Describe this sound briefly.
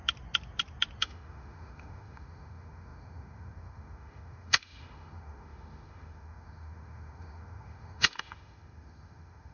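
Antler billet striking the edge of a flint point.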